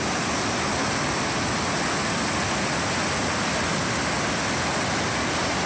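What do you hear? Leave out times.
River rapids rushing over rocks in a loud, steady wash of whitewater.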